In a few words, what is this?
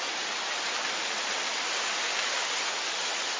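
wind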